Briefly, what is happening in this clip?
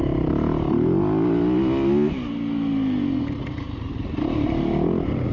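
Yamaha dirt bike engine under racing throttle, revving up and down as the rider works through the gears.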